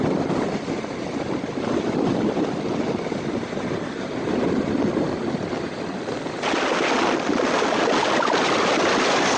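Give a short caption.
Wind rushing over the microphone of a moving motor scooter as a steady noise.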